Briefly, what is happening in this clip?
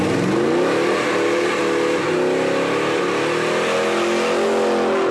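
Chevrolet Monte Carlo SS V8 held at high revs while doing donuts, its rear tyres spinning and squealing on the pavement.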